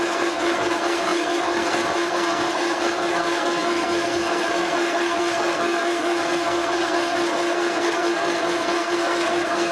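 Monarch 16-inch engine lathe running steadily under power feed, the tool taking a light facing cut across a flame-cut plate-steel disc. A steady pitched whine over a hiss.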